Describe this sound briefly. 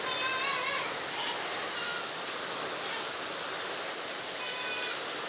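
Heavy rain mixed with hail falling steadily, a dense even hiss.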